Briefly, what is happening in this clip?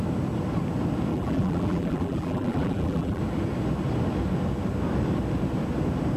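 Steady jet airliner cabin noise in flight: a low, even drone of engine and airflow heard from a window seat beside the engine, with a faint steady whine over it.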